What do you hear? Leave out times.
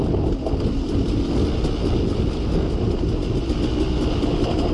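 KTM 200 XC-W's two-stroke single-cylinder engine running at low, gently varying revs, heard from on the bike while riding a dirt trail slowly.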